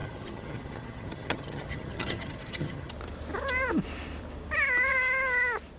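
Domestic cat meowing twice while it mouths a person's fingers: a short meow about three and a half seconds in, dropping in pitch at the end, then a longer drawn-out meow a second later. Before the meows there are soft clicks and rustling.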